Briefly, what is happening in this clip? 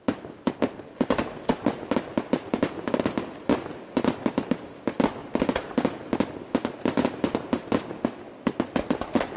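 Aerial fireworks display.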